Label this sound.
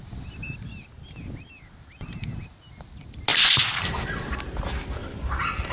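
rifle shot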